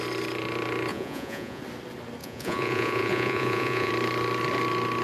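Electric espresso grinder's motor running with a steady hum as it grinds grinder-cleaning tablets through the burrs. It stops after about a second and starts again about a second and a half later.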